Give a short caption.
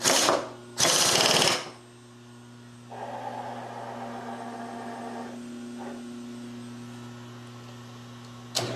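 Milling machine during an end-mill change.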